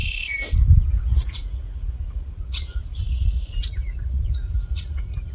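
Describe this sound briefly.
Wind buffeting the microphone in a steady low rumble.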